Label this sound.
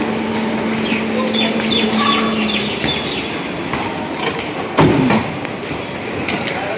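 car door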